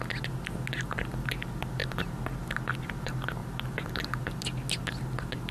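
Close-miked ASMR mouth sounds: rapid, irregular wet clicks and pops of the tongue and lips, several a second, made into a clip-on microphone with a hand cupped over the mouth.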